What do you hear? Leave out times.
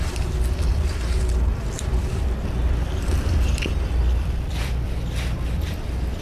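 Gongura (roselle) stems being cut by hand.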